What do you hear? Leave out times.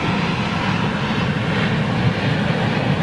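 Twin jet engines of a Ryanair Boeing 737 at take-off power as it rolls, lifts off and climbs past.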